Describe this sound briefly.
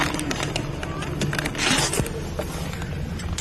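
Scattered light knocks and clicks from someone moving about and handling gear inside a cramped metal vehicle compartment, over a low steady hum and faint background voices.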